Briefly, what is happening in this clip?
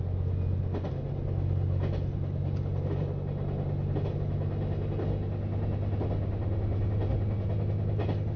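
KiHa 187 series diesel railcar running at speed: a steady low diesel engine drone whose note shifts a few times, with the wheels clicking sharply over rail joints.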